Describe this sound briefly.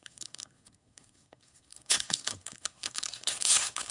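A foil trading-card pack of 2020 Panini Contenders Draft Picks being handled and torn open by hand.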